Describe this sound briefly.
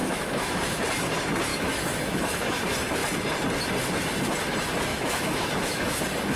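Freight train of open gondola wagons rolling past, a steady rumble and rattle with the wheels clacking rapidly over the rail joints.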